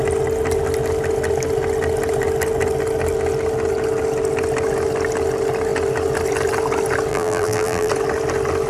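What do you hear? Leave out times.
Meat grinder running with a steady hum while jelly is forced out through its cutting plate, with a fine wet crackle over the hum.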